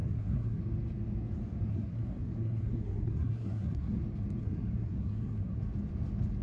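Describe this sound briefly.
Vehicle engine and road rumble heard from inside the cabin while driving: a steady low hum with a constant droning tone.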